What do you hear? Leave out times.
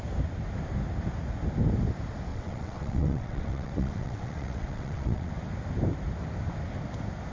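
Wind buffeting the microphone in low gusts over the steady wash of breaking ocean surf.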